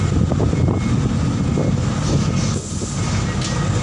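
Steady low rumble of a docked ferry's engines and machinery heard from its deck, with faint steady humming tones over it.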